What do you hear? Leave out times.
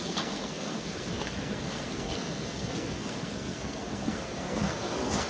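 Footsteps and the taps of trekking poles on a wet, slushy path, over a steady rushing noise, with scattered sharp clicks throughout.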